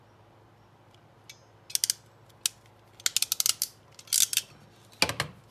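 Hand crimping tool clicking as it crimps a spade connector onto a drop-feeder wire: a few sharp clicks from about two seconds in, a quick run of clicks, and a louder click near the end.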